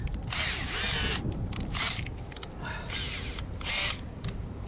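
Cordless drill running in several short bursts, its whine rising and falling in pitch, as it backs hex-head screws out of a metal roof panel.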